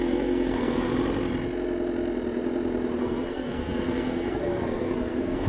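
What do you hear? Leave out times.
BMW S1000RR's inline-four engine running at steady revs while riding, heard through the camera's microphone with wind rush. It opens with two short bursts of static broken by dropouts to silence.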